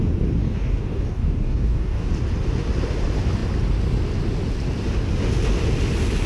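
Wind buffeting the microphone over waves washing and splashing against the rocks; the splashing grows louder in the second half.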